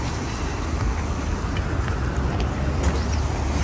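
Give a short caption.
Road traffic on a city street: a continuous rumble and hiss of passing vehicles that swells and fades several times as they go by.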